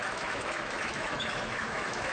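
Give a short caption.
Gym noise of a basketball game: voices calling and shouting over a ball being dribbled on the hardwood court.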